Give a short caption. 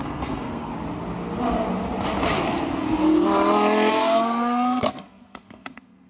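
Supercharged Lamborghini Huracán's 5.2-litre V10 accelerating hard past.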